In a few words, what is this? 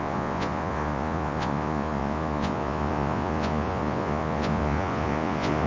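vehicle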